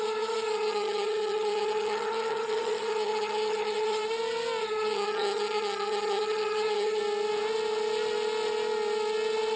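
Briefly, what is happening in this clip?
A ZMR250 FPV miniquad's four brushless motors and propellers whining steadily in flight.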